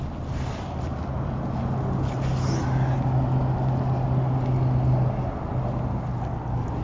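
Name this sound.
engine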